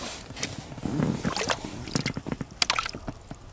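Wet squishing and dripping with scattered small clicks and knocks, densest in the middle: a winter jigging rod and its wet line being handled in an inflatable boat.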